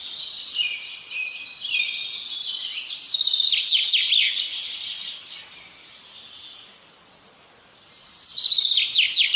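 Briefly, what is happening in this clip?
A songbird singing.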